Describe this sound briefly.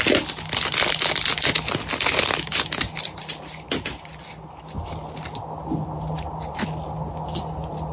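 Soft slime being squeezed and stretched by hand, making dense runs of small sticky crackles and pops.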